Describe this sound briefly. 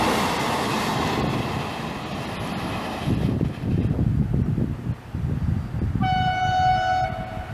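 Electric freight train's horn sounding three short blasts, the driver's greeting.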